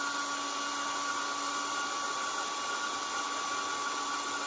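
A 20-watt, 12-volt fan running inside a 3D-printed mini hand dryer housing: a steady rush of air with a steady whine. Right at the end its pitch starts to drop as the fan spins down.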